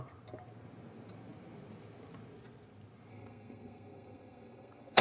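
Spring-loaded desoldering pump (solder sucker) firing once near the end with a single sharp snap as it pulls molten solder off a relay pin on the circuit board. Before it, faint room tone with a few light ticks.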